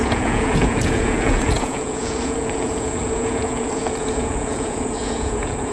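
E-bike riding along a paved trail: steady wind and tyre rush with a steady hum from the bike, and a couple of knocks about a half and one and a half seconds in as the wheels cross a wooden footbridge and roll off it.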